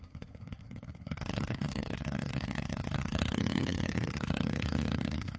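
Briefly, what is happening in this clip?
Harley-Davidson Forty-Eight's air-cooled V-twin through Vance & Hines exhausts, running at low throttle with a rapid pulsing beat.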